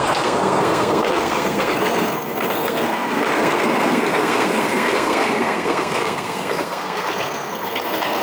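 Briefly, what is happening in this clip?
381 series electric limited-express train running by, its wheels clicking over the rail joints.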